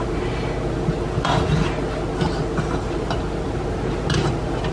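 Hands pressing Canadian bacon slices into a metal muffin tin: a sharp click about one and a half seconds in and a softer one near the end, over a faint steady hum.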